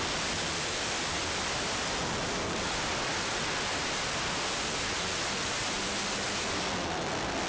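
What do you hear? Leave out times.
500cc four-stroke single-cylinder speedway motorcycles racing at full throttle. The sound is a loud, steady, hiss-like din that overloads the camera microphone, so no separate engine notes stand out.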